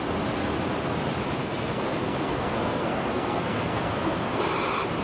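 Steady rushing outdoor background noise, with a short breathy hiss near the end.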